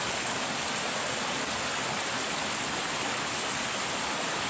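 Fast-flowing shallow creek rushing steadily over rocks, with a thin spout of water splashing down from the bank into it.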